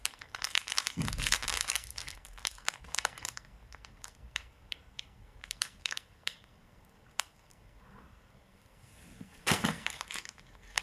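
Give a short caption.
Plastic candy wrappers crinkling as packaged sweets are handled, in irregular crackly bursts with quieter gaps between them.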